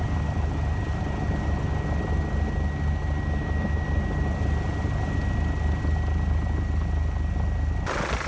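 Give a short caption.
Rescue helicopter heard from inside the cabin: a deep rotor and engine drone with a steady high whine.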